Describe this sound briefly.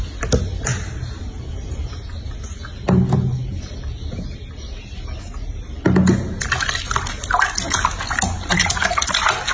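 Water in a bathroom sink splashing and sloshing as hands wash a small animal in it, with scattered drips and small splashes.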